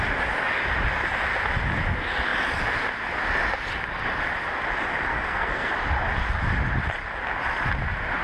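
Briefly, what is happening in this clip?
Wind buffeting a head-mounted action camera's microphone as the wearer skates, a loud, steady rushing with an uneven low rumble, mixed with the hiss of ice skate blades on the ice.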